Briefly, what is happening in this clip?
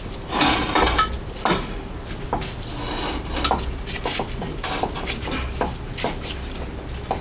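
Metal parts clinking and knocking as a crankshaft, cam timing sprocket and pressing socket are set up in a shop press.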